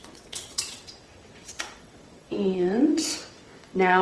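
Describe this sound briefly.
Thick yogurt pouring and plopping from a stainless steel pot into a coffee-filter-lined strainer.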